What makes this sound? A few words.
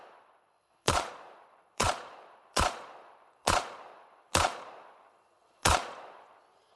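pistol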